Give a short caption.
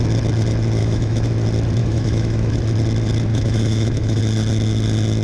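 Motorcycle engine running steadily at cruising speed under wind and road noise.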